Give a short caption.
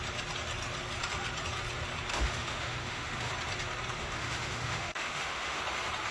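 HO-scale ACME Class 371 model locomotive running on the layout track: a steady rolling hiss with a low motor hum.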